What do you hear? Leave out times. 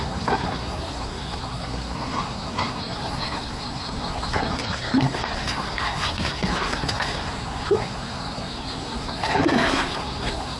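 Shallow stream water splashing and trickling around a person wading with a hand net, with a few separate splashes.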